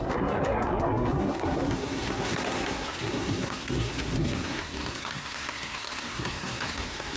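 Heavy rain pouring in a thunderstorm, with a rumble of thunder swelling about half a second in and fading, then a steady hiss of rain with many drops pattering.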